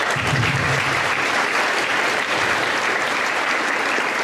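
Audience applauding: steady, dense clapping from many hands.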